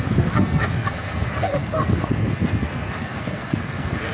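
Wind buffeting the phone's microphone in uneven gusts, over a steady wash of surf.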